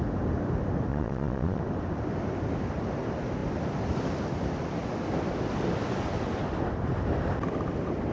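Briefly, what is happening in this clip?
Ocean surf rushing and foaming over shoreline rocks, with wind on the microphone.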